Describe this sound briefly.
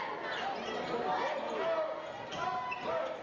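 Basketball bouncing on a hardwood gym floor as players dribble up the court, over the steady chatter of many spectators' voices echoing in the gym.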